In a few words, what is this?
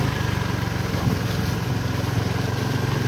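motorbike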